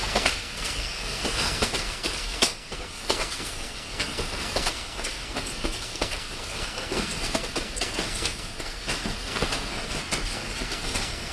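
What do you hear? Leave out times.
Passenger train running along the line, heard from an open carriage window: a steady rumble and rattle of the coaches with the wheels knocking over rail joints again and again.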